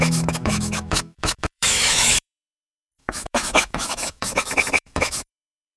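A marker writing in short scratchy strokes as a phrase is hand-lettered. There is a pause of about a second partway through, then the strokes stop about a second before the end.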